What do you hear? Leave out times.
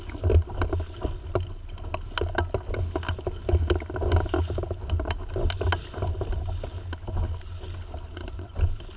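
Water splashing and lapping against the hull of a small sailing dinghy under way, over a constant low rumble. Small uneven knocks come throughout.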